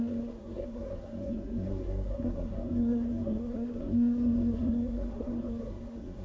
selva, calle de ses escoles, wind in the cellar
morning wind in the cellar of a house
soundmap international: social ambiences/ listen to the people in & outdoor topographic field recordings